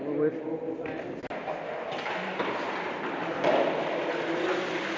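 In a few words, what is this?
curling stock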